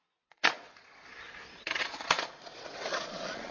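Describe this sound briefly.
Skateboard wheels rolling on asphalt, broken up by several sharp pops and clacks of the board being snapped and landed, in a series of short takes that cut off abruptly between them.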